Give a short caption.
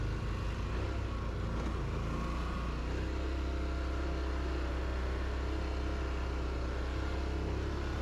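Polaris Sportsman ATV engine idling steadily.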